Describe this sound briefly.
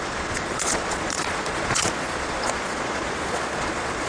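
Crisp fried papad cracking.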